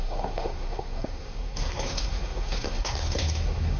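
Light metallic jingling and clicking of kittens' toys being batted around, in a cluster from just under two seconds in to about three and a half seconds in.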